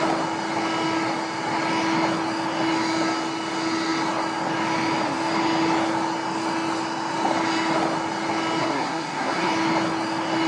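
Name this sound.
vacuum cleaner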